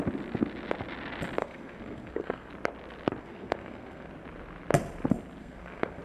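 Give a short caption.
Fireworks and firecrackers going off far below across a town, an irregular run of many sharp pops with no break.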